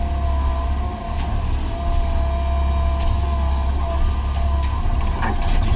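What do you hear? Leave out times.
Excavator's diesel engine and hydraulics running under load, heard from inside the cab.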